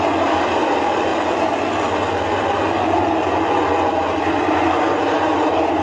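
Rocket Lab Electron rocket's nine Rutherford first-stage engines firing through liftoff and climb-out, a loud, steady rumble.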